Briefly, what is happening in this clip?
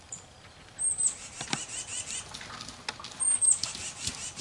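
A freshly shot wild turkey flopping in dry leaves and brush: scattered crackles, rustles and thumps as the dying bird beats its wings on the ground.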